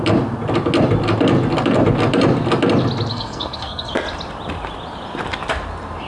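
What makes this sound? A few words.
handling parts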